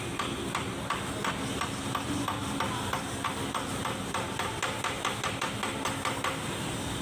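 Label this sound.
propeller shaft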